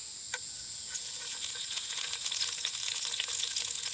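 Boiled rib pieces going into hot cooking oil in a wok-style pan. There is a light knock about half a second in, then the oil starts to sizzle and crackle from about a second in and keeps on as the meat begins to brown.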